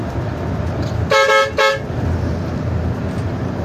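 Bus horn giving two short toots about one and a half seconds in, over the steady rumble of the coach's engine and tyres heard from inside the cab.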